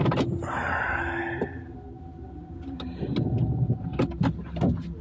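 2024 Toyota RAV4 Hybrid moving slowly on battery power with its petrol engine off: a steady low hum, a rough hiss about a second in, and a few sharp clicks near the end.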